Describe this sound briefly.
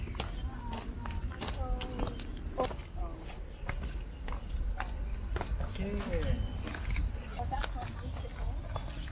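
Footsteps of several hikers on a rocky dirt trail: irregular scuffs and clicks of shoes on stones and grit, over a steady low rumble.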